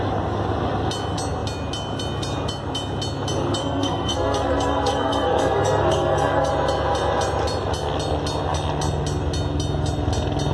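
Approaching train led by Union Pacific 4141, an EMD SD70ACe diesel locomotive: a steady low engine hum, with a horn chord sounding from about three and a half seconds in.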